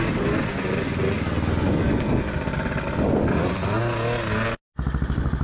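Two-stroke scooter engines running, with rising and falling revs. After a brief cut-out about four and a half seconds in, one engine idles with a steady pulsing beat.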